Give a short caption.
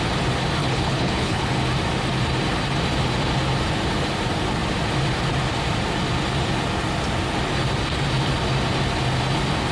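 DAF XG+ truck cruising at steady motorway speed, heard inside the cab: an even low engine drone under steady road and tyre noise.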